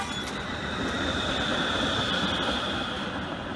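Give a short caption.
SEPTA PCC trolley car running on its street tracks amid city traffic.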